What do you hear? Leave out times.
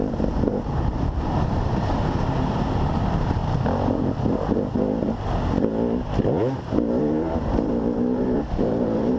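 KTM 300 EXC enduro motorcycle's single-cylinder two-stroke engine under way, revving up and down repeatedly as the rider works the throttle, heard from the rider's helmet.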